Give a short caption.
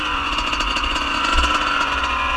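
Dirt bike engine on the move, its pitch repeatedly rising and falling as the throttle opens and closes and the rider shifts gears, with wind rumbling on the microphone.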